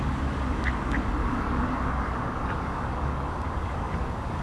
Duck Pond - Duck Pond, Ramsbottom
Ducks jumping into a pond on a warm afternoon.
England, United Kingdom, European Union, 12 June 2010